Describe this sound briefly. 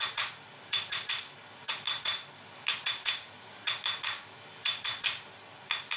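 Hammer striking a drift to drive a taper roller bearing outer race home into a Land Rover LT76 transfer box casing.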